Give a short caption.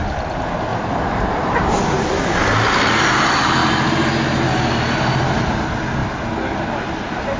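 Diesel single-deck bus pulling past close by.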